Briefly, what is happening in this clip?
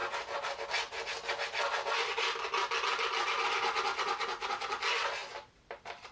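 A hand tool scraping quickly back and forth along the edge of a fiberglass composite fuselage, trimming off the mould flash.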